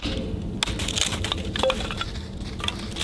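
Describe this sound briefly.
A hatchet splitting kindling on a tree stump: repeated irregular chops and the crack and crunch of dry wood splitting apart.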